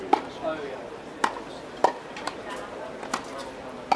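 Tennis ball struck by rackets in a baseline rally on a grass court: about four sharp pops roughly a second apart, with fainter hits between, over a murmur of onlookers' voices.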